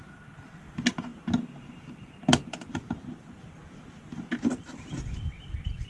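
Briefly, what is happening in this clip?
Scattered sharp clicks and knocks of hands and a small screwdriver working the wire terminals on a solar charge controller in a truck's engine bay.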